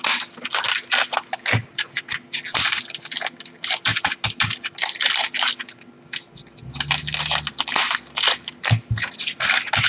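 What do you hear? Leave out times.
Trading-card pack wrappers being snipped open with scissors and handled, with the cards shuffled on a table: a quick, irregular run of clicks, snips and crinkles.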